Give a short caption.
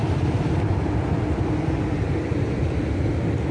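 Floodwater rushing steadily across a submerged road.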